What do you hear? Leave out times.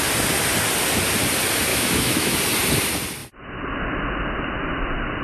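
Steady noise of wind and rushing water.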